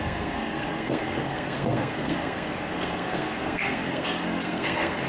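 Scattered knocks and thumps as a kitten pounces and scrabbles on a plastic storage box lid while playing with a wand toy. There is a flurry of soft thumps right at the start and a sharper knock about two seconds in, with lighter taps after.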